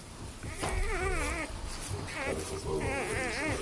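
Newborn Northern Inuit wolfdog puppies crying: high, warbling squeals, a longer one about a second in, a short one in the middle and another long one near the end.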